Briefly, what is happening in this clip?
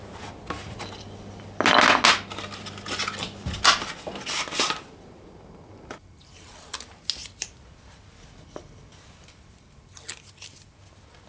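Hand-work sounds of small wooden strips being handled and set on a hardboard sheet.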